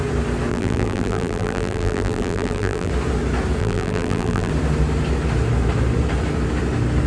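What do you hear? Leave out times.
LG washing machine running: a steady low hum with a faint constant whine.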